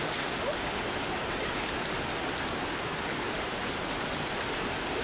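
Shallow, rocky creek running with a steady rushing sound.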